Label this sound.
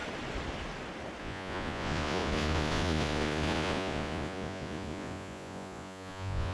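waves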